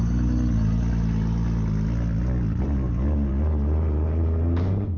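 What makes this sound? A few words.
car engine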